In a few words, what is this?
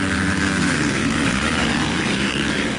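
dirt bike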